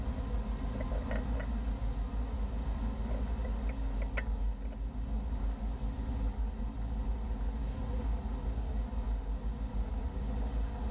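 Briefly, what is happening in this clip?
Motorboat engine running steadily at speed while towing a water skier.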